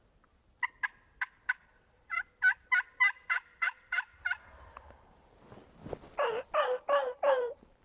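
Turkeys calling in a series of short, separate notes: four sharp notes about half a second in, a quicker run of about nine notes, then four louder, longer notes that drop in pitch near the end.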